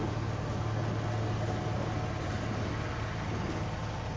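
A steady low mechanical hum with a continuous rumble, like an engine running.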